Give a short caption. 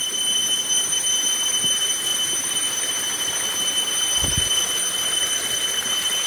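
A steady high-pitched insect whine holds throughout over a faint hiss, with a few short chirps in small runs.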